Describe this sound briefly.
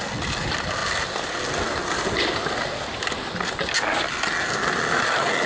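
Skateboard wheels rolling on smooth concrete, a steady grinding rumble, with a few sharp knocks of the board against the ground.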